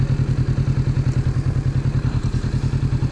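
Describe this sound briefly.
A 2021 Kawasaki Z650's parallel-twin engine running under way. Its note holds steady for stretches, with the revs dipping and climbing again several times.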